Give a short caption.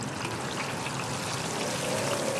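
Donuts deep-frying in a large pot of hot oil: a dense, steady crackling sizzle. The level steps up and down a few times.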